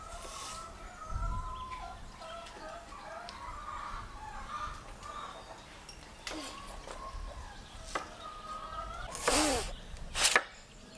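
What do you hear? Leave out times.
Kitchen knife slicing tomatoes on a wooden cutting board: irregular sharp knocks as the blade strikes the board.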